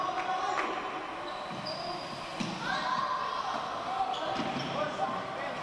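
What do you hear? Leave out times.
Indoor handball game: the ball bouncing on a wooden court, shoes squeaking and players shouting, all echoing in a large sports hall.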